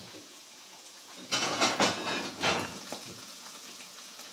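Diced guanciale sizzling in hot oil in a frying pan, the fat hot enough that the pieces are starting to smoke. A louder rush of sizzling noise comes from about one and a half seconds in until about three seconds in.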